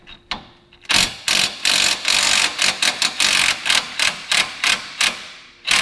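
Hand ratchet wrench clicking on the 19 mm lower strut bolt. A few light clicks, then from about a second in, quick repeated bursts of ratchet clicking, a brief pause, and another burst near the end.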